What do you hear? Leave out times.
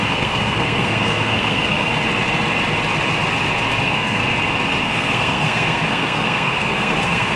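Model railroad coal train of hopper cars rolling by on the layout track.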